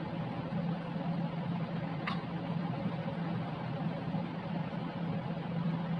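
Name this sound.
fork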